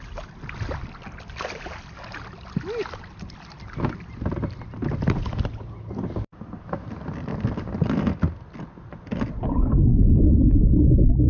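A hooked fish thrashing at the surface beside a drift boat: splashing water with small knocks and clicks. About nine seconds in, the sound changes to a louder, deep, muffled water rumble heard with the microphone underwater.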